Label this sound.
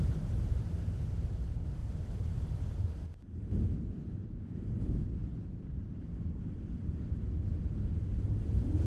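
rumble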